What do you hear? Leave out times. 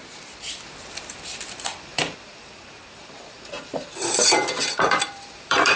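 Hand marking-out tools handled on a wooden workbench.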